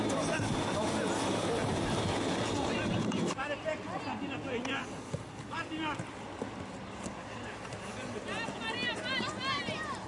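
Voices calling and shouting on an outdoor football pitch, with a sharp thump of a ball being kicked just under half a second in. A little over three seconds in, the sound cuts abruptly to quieter pitch sound with scattered calls, another single thump, and a run of short high calls near the end.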